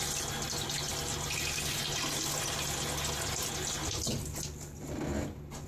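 Bathroom sink tap running water into the basin. It stops about four seconds in, followed by a few light knocks.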